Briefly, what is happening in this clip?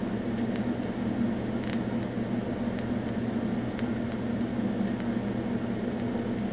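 TIG welder running an arc on thin mild steel and stainless sheet, a steady electrical hum throughout.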